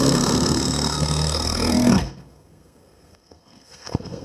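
Power drill driving a long wood screw into a pine board, running steadily under load and then stopping abruptly about two seconds in as the screw seats. A few light knocks of handling follow.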